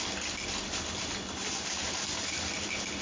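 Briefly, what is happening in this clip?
Plastic bag crinkling and granules of model coal pattering into a small model railway wagon as they are poured from the bag.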